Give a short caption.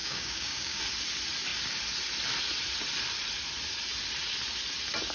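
Hamburger patties sizzling steadily in hot grease in a stainless steel frying pan, an even frying hiss.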